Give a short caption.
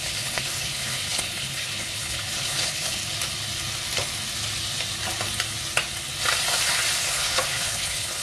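Diced Spam and kimchi sizzling in a frying pan as a wooden spatula stirs and scrapes them, with scattered clicks of the spatula against the pan.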